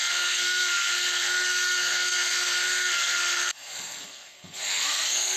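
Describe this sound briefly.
Corded electric drill spinning a wire cup brush against a brake drum: a steady motor whine with the rasp of the wire bristles on the metal. The pitch sags several times as the brush is pressed in under load.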